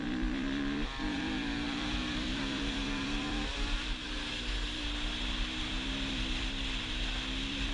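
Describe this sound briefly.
Husqvarna FE 450 single-cylinder four-stroke enduro engine under hard acceleration, its pitch climbing through the gears and dropping at each shift, with wind rushing over a helmet-mounted microphone.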